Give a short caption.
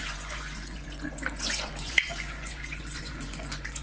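Thin ribbed plastic water bottles being handled and squeezed, crinkling and crackling.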